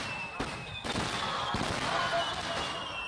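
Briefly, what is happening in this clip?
Aerial firework shells bursting.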